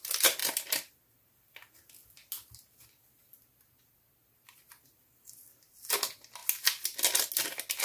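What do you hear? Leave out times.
Clear plastic wrap crinkling and rustling as blocks of soft modelling clay are peeled out of it by hand. The sound comes in four bursts.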